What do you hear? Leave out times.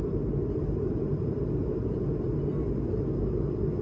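Steady, loud cabin rumble of an Airbus A220-300 airliner: engine and airflow noise heard from inside the passenger cabin, with no change in pitch or level.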